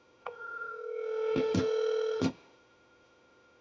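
Telephone ringback tone heard through a phone's speaker: one steady ring of about two seconds that grows louder, with a couple of handling clicks. The ring is cut off with a click as the call is answered.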